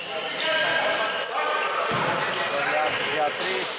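Basketball game play on a wooden gym floor: sneakers squeaking in short high squeals over and over, with the ball thumping on the floor about two seconds in, echoing in the hall.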